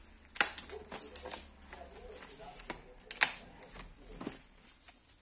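Plastic wrap and bubble wrap crinkling and crackling as the packaging is cut with a box cutter and pulled open by hand, with irregular sharp crackles, the loudest two about three seconds apart.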